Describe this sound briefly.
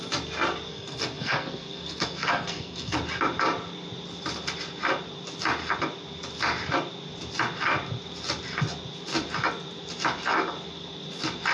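Kitchen knife chopping scallion on a wooden cutting board.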